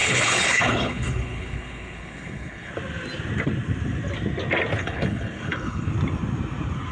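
Hyundai 350LR long-reach crawler excavator's diesel engine running with a steady low rumble while it is loaded onto a trailer, with a few sharp knocks. A loud hiss cuts off suddenly about half a second in.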